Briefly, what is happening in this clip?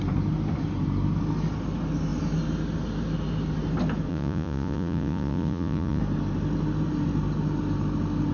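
JCB 3DX backhoe loader's diesel engine running steadily while its backhoe arm digs soil, with no clear revving.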